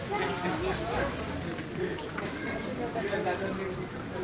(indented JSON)
{
  "title": "Av. Capart, Jette, Belgique - Flea market ambience",
  "date": "2022-05-26 13:30:00",
  "description": "Ambiance brocante.\nTech Note : SP-TFB-2 binaural microphones → Olympus LS5, listen with headphones.",
  "latitude": "50.89",
  "longitude": "4.32",
  "altitude": "40",
  "timezone": "Europe/Brussels"
}